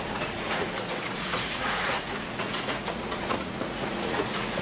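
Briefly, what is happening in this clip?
Hosiery factory machinery running.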